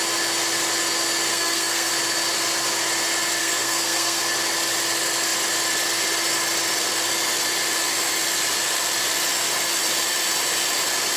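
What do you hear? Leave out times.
Dumore tool post grinder running, its wheel grinding the point of a hardened lathe center, with a vacuum cleaner running as a spark pickup.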